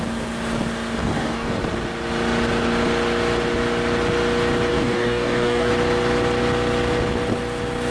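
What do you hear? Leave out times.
Ski tow boat's engine running at steady speed while pulling a water skier: a constant drone, with wind noise on the microphone and rushing water.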